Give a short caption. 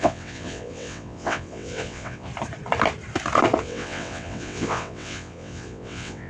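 Hands crumbling lumps of sand and letting it trickle through the fingers: irregular gritty crunches and rustles, a few louder crumbling bursts among quieter sifting.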